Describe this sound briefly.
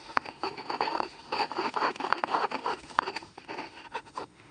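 Stone pestle stirring fast round a stone mortar of oily herb sauce.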